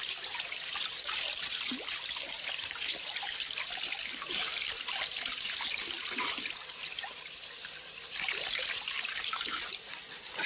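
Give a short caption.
Running water, a steady splashing trickle that starts suddenly.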